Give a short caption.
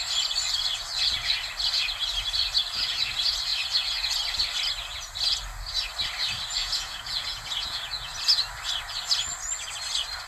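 Many small birds chirping continuously, a dense chatter of short high chirps over a faint steady hiss.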